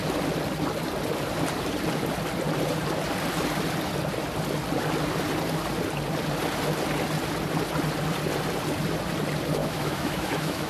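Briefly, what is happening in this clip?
Steady low drone of a large ship's engine over a continuous wash of sea water.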